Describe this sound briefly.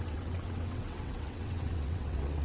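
Hot oil sizzling steadily in a kadai as semolina golgappa puris deep-fry and puff up, over a low steady hum.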